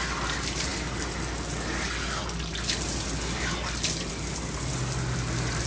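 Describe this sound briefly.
Water spraying from a hand-held hose nozzle onto a long-haired dog's wet coat and splashing in a grooming tub: a steady hiss that breaks off briefly a few times as the spray is shut off and moved.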